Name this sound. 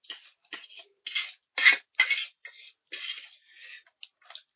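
spoon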